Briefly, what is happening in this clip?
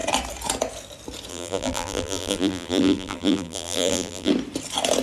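Close-miked ice being bitten and crunched in the mouth.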